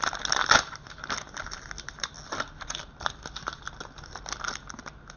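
Plastic card-pack wrapper crinkling and crackling in irregular snaps as hands try to tear it open; the pack is stubborn and will not open.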